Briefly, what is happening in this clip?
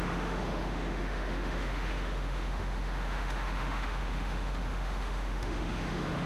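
A 2015 Ford F350 dually's turbodiesel V8 idling steadily with a low, even rumble, with rustling noise over it.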